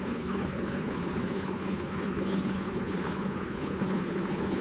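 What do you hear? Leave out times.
Steady drone of a stationary train's machinery idling: a constant low hum over a rumble.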